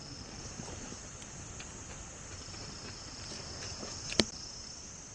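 Steady high-pitched chirring of insects, with a single sharp click about four seconds in.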